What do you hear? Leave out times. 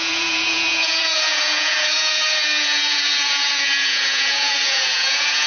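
Handheld power grinder with an abrasive cut-off wheel cutting through metal. The motor whine sags in pitch as the wheel bites and recovers as it eases off.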